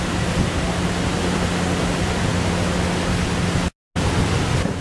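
Steady, loud hiss with a low hum underneath, broken by a brief dead gap about four seconds in.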